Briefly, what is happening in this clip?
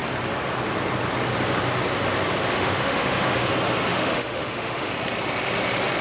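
Several tractor engines running as a line of tractors drives up a lane.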